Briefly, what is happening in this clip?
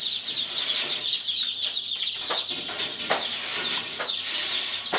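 A crowd of newly hatched chicks peeping nonstop, a dense chorus of overlapping high-pitched cheeps, over a faint steady low hum.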